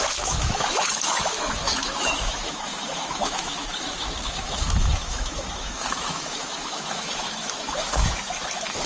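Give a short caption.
Shallow rocky river trickling steadily over stones.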